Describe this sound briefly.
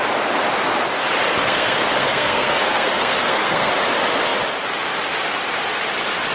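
Nachi Falls, a tall waterfall, as a steady rush of falling water.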